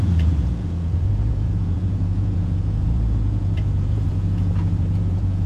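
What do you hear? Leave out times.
Off-road 4x4 vehicle engine running at trail speed under changing load.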